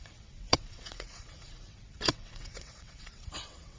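Short, sharp knocks and clicks: two loud ones, one a little under a second in and one a little past two seconds, with fainter ticks between and after.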